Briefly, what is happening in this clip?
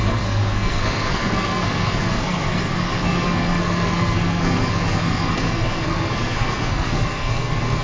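International DT466 diesel engine of a straight-piped school bus with no muffler, running steadily under way, heard from inside the cab.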